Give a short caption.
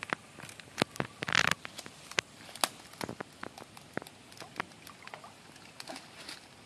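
Handling and movement noise at the water's edge.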